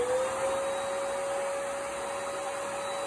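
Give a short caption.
Earlex 5500 HVLP spray station's turbine switched on.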